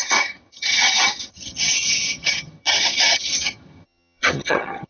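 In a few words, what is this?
knife cutting apple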